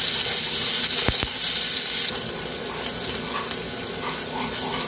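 Chopped onions sizzling in hot oil in a kadai with panch phoron and dried red chillies, stirred with a spatula. There are a couple of light knocks a little over a second in. The sizzle drops suddenly to a quieter level about two seconds in.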